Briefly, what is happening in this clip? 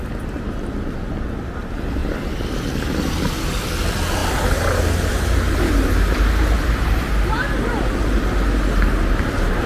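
City street sound.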